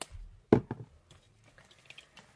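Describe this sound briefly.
Small clicks and knocks of craft tools handled on a desk: a paint tube and a brayer being set down and picked up.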